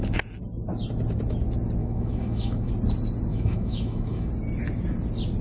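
Small birds chirping: short, high, falling chirps every second or so, over a low steady hum.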